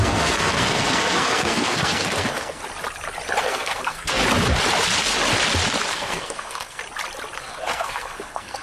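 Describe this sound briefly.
Male yacare caimans in a courtship head-slap display.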